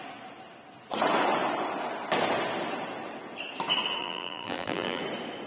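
Badminton rackets hitting a shuttlecock back and forth in a rally: about five sharp strikes roughly a second apart, each ringing out in a large echoing hall. The strike about a second in is the loudest.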